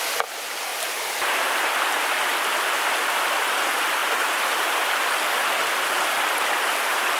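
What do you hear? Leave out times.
Shallow stream water rushing steadily over rock ledges and small cascades.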